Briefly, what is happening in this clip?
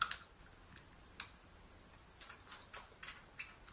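Close-miked eating sounds from a seafood boil eaten by hand.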